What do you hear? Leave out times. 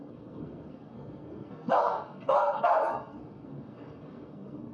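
A dog howling and whining.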